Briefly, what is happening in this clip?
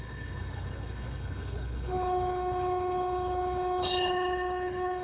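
Diesel-electric locomotive idling with a steady low rumble.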